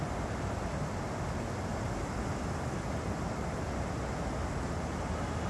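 Stream water rushing over a low concrete weir in a steady, even rush.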